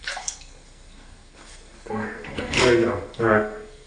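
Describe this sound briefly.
Small metal clicks and clinks of a double-edge safety razor being handled at the sink.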